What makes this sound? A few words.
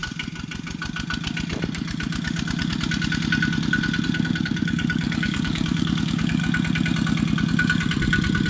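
tractor engine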